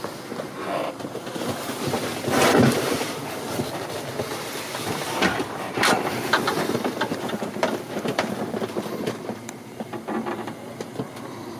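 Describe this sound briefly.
Handling noise and low rustling from a handheld camera moving through a small boat cabin, with scattered knocks and sharp clicks.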